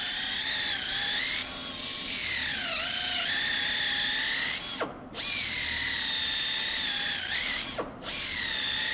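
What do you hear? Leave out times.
Air-driven die grinder with a carbide cutter grinding out damaged rubber in an OTR tyre sidewall.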